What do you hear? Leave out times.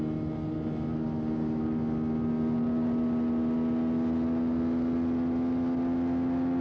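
On-board engine of the six-wheeled Tyrrell P34 at racing speed.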